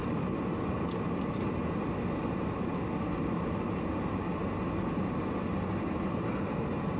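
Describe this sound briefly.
Steady low rumble of noise inside a car's cabin.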